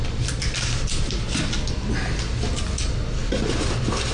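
Scattered light clicks and taps as plastic rice tubs are set down and stacked on a countertop and a cardboard box is handled, over a steady low hum.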